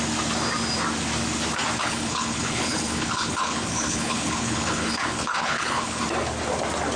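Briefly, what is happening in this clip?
Small metal pots of spicy braised hairtail stew sizzling and bubbling over open gas burners, with the steady rush of the flames. Scattered sharp metallic clinks of tongs against the pots come throughout.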